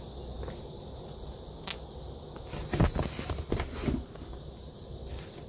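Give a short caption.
Close handling noises as a hand moves things on a tissue.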